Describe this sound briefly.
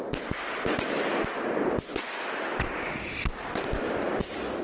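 Firecrackers and fireworks going off: many sharp bangs and pops scattered irregularly over a hissing crackle that swells and dies away several times.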